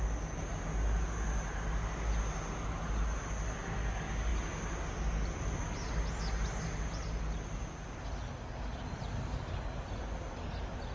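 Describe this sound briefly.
Outdoor ambience: insects trilling steadily at a high pitch over a low, steady rumble.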